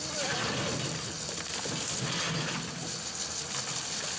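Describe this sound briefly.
Caterpillar 329 hydraulic excavator digging into a rocky earth bank: its diesel engine runs with a steady low drone that swells repeatedly as the hydraulics take load, over frequent knocks and clatter of rock and soil from the bucket.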